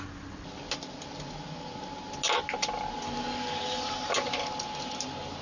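A few light clicks and taps of a screwdriver and crimped wire ends being handled at a fridge compressor's plastic terminal block, as the power cord's conductors are fitted to it. The loudest knock comes a little before halfway, another about three quarters through.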